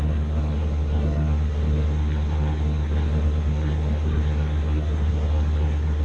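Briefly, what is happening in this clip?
Cessna 172's piston engine and propeller droning steadily in cruise flight, heard from inside the cabin, with a steady hiss over the low drone.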